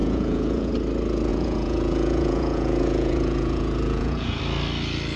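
Petrol engine of a walk-behind rotavator running steadily as its tines churn through stony soil. About four seconds in, a steady higher hiss joins the engine note.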